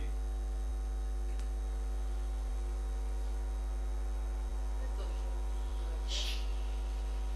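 Steady electrical mains hum with a row of buzzing overtones, and a brief high hiss about six seconds in.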